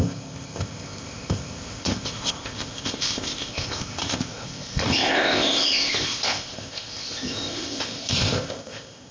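Footsteps and sharp knocks on a wooden deck, then a house door being opened with a rough rattling and scraping stretch about five seconds in. A heavy low thump follows near the end.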